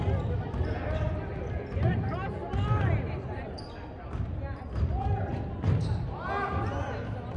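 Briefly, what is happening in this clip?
Basketball dribbling on a hardwood gym floor amid players' and spectators' voices echoing in the gym.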